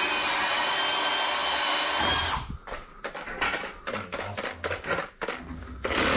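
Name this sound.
bandsaw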